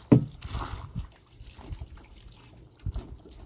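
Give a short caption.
Wet clothes being scrubbed and wrung by hand on a rock in soapy water.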